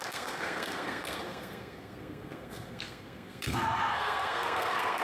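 A single sharp crack of a kendo strike landing, a bamboo shinai hitting armour, about two thirds of the way in, after a brief lull in the hall noise. It is followed at once by a sustained shout and the crowd starting to applaud the point.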